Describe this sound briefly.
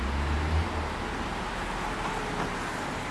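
City street traffic.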